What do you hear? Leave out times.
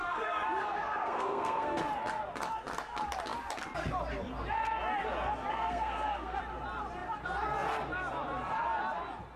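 Several men's voices calling and chattering over one another during play, with bursts of sharp clicks or claps in places.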